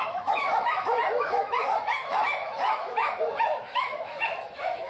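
Dogs barking rapidly and continuously, about three or four barks a second, overlapping at different pitches.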